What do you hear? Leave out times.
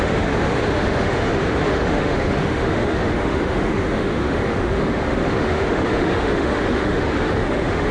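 Wind rushing over the onboard camera of an electric RC glider in flight.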